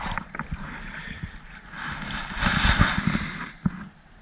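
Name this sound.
kayak paddle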